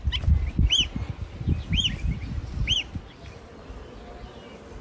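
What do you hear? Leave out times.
Goslings peeping.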